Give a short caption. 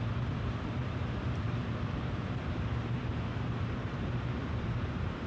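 Steady low electrical-sounding hum on two notes over an even rushing noise, the drone of a riverside brick powerhouse's machinery and water.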